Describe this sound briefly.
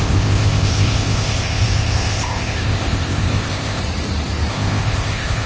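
Street traffic on wet pavement: vehicles passing with tyre hiss on the wet road over a steady low engine hum.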